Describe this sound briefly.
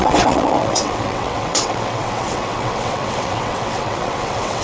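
Wood lathe with an out-of-balance holly bowl blank winding down after being switched off.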